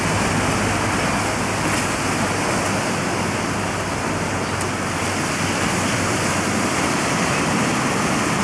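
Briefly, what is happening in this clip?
Ocean surf breaking and washing against a rocky shoreline: a steady rush of water noise that swells and eases slowly.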